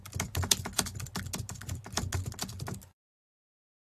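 Rapid, uneven keyboard typing clicks lasting about three seconds, then cut off abruptly.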